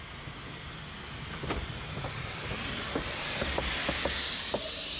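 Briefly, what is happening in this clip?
A narrow-gauge Bagnall-type steam locomotive standing with steam up, steam hissing steadily.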